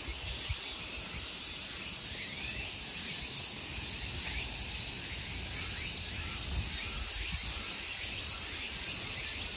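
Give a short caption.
Steady, high-pitched drone of a chorus of summer insects.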